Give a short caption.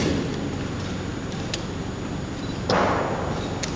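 Sharp wooden knocks of chess pieces being set down on the board and the chess clock's buttons being hit during a blitz game: a few separate knocks.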